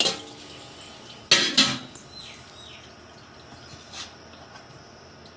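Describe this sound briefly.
Aluminium pot lid scraping and clanking against a large aluminium cooking pot as it is taken off.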